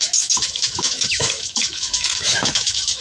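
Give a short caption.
A puppy and a calf suckling at a goat's teats.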